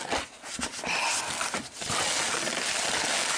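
Tissue paper crinkling and rustling as hands rummage inside a cardboard shipping box. It crackles in scattered bursts at first, then gives way to a steady, dense rustle over the last couple of seconds.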